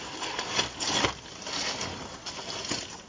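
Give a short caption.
Irregular scraping, rustling and knocking of a caver squeezing through a tight, muddy cave passage: oversuit and boots rubbing and bumping against rock and mud.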